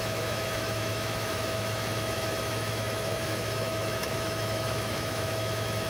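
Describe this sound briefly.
Boat motor running at a steady speed, heard from aboard: an even drone with a constant low hum and a steady higher whine, no change in pitch or level.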